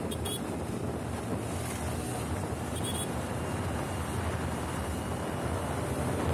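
Wind buffeting the microphone over road and engine noise from a scooter riding at speed. It swells slightly near the end as a lorry passes close alongside.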